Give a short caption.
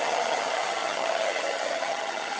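Hand-held hair dryer blowing steadily, a rushing of air with a steady motor hum, used to push wet acrylic paint across the canvas.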